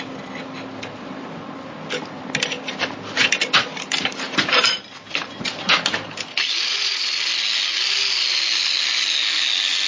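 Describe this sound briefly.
Light cross-peen hammer blows and metal clinks on a hot steel skillet handle clamped in a vise as it is bent to a half curve, in irregular runs of taps.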